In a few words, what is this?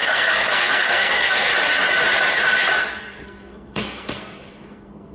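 cocktail shaker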